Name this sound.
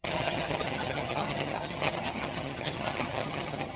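train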